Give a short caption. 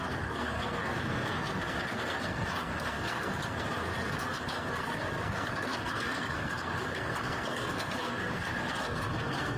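Tractor running as it rolls slowly, a steady engine noise under continuous mechanical rattling and clatter.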